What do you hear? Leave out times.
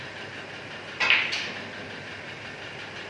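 Snooker balls clicking.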